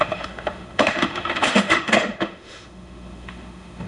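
Plastic parts of a cold-press juicer clicking and knocking as they are fitted together, a quick run of clicks over the first two and a half seconds, then quieter handling.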